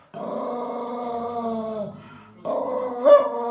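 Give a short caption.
Golden retriever puppy vocalizing in a run of long drawn-out calls, broken by a few short sharp barks.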